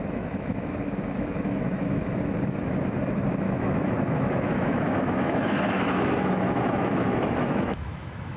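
V/Line diesel locomotive engine running with a steady hum, growing louder as the train hauling passenger carriages approaches and passes close by. A hiss swells about five and a half seconds in, and the sound drops suddenly near the end.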